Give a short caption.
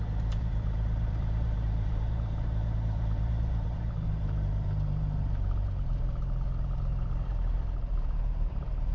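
Peterbilt 379 semi truck's diesel engine running at low speed while the truck is manoeuvred, heard from inside the cab.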